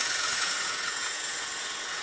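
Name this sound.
bandsaw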